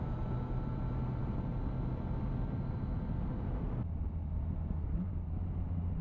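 Yamaha MT-09 Tracer's three-cylinder engine with Akrapovic exhaust cruising at motorway speed, with heavy wind rush over the microphone. About three and a half seconds in it changes abruptly to a lower, steadier engine note with much less wind, at a slower pace.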